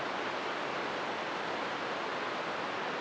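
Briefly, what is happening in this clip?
Steady rush of flowing water, an even hiss that doesn't change.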